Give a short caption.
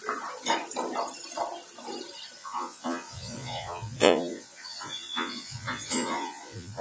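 Potato French fries sizzling and crackling in hot oil in a kadai, stirred with a wire skimmer that scrapes the pan. A few sharper knocks from the skimmer on the metal pan are heard.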